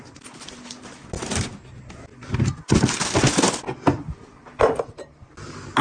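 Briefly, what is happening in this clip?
Plastic grocery packaging rustling and crinkling in bursts, with a few sharp thunks of items and cupboard parts being knocked or set down.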